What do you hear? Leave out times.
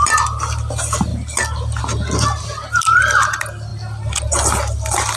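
Hands working in a steel mixing bowl: a few sharp knocks as gram flour is tipped in and an egg is cracked.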